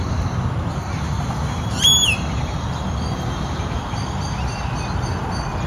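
A single clear, high bird call about two seconds in, falling in pitch at its end, followed by a run of faint, short high chirps, over a steady low rumble.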